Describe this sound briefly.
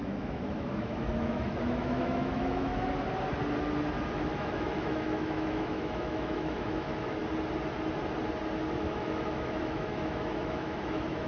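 ICE 1 (class 401) power car humming at close range.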